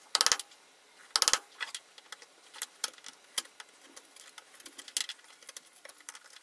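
Wooden mallet striking a wood chisel twice, about a second apart, each blow a short rattling crack. Then light metallic clicks and scrapes as a steel bolt is worked in a small wooden block.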